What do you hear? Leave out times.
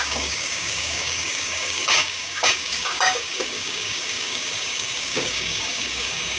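Mutton masala with curd sizzling steadily in an open pressure cooker on the flame.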